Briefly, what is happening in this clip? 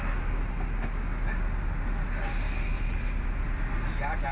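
Steady low engine drone and road noise of a Mercedes-Benz coach bus heard from inside the passenger cabin as it drives.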